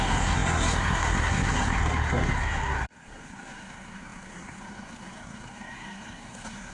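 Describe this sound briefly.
Diesel engine of an ACE 12XW pick-and-carry crane running, its speed raised in steps to a higher, steady level while it works the boom to handle timber logs.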